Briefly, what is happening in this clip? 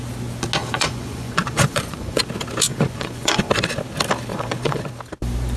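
Small, sharp metallic clicks and taps, about a dozen at irregular intervals, as metal tweezers work the brush plate out of a TYCO MU-2 model locomotive motor.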